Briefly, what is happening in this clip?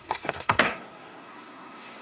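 A shirt rustling as it is pulled on over the shoulders.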